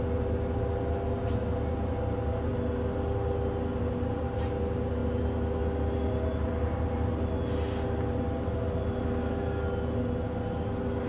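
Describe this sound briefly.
Reading & Northern freight train: a steady diesel drone and rumble.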